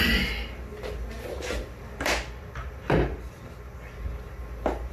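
A short scrape, then two sharp knocks about a second apart and a lighter one near the end, as a thin plywood shelf and a cable are handled against a wall and its mounting brackets.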